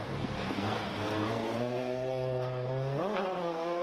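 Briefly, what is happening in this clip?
Renault Clio RS rally cars' 2.0-litre four-cylinder engines revving hard, the pitch climbing and dropping again and again through gear changes and lifts, with some tyre squeal.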